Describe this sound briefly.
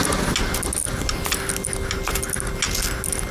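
Handling rustle.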